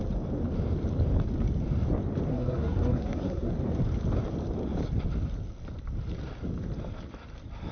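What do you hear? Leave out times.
Wind buffeting the camera microphone as a Nukeproof Mega 275 enduro mountain bike descends a dirt trail at speed, mixed with tyre rumble and the rattle of the bike over the ground.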